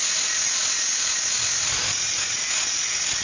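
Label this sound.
angle grinder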